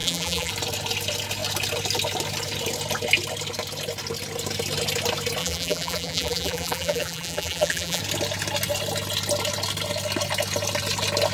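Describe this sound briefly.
Small electric submersible pump in a fish tank churning the water: a steady rushing splash of water at the surface over a constant low hum.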